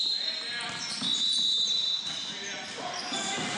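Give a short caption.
Amateur indoor basketball game: players' voices calling out and the ball bouncing on the court, all echoing in a large hall, with several brief high-pitched squeaks.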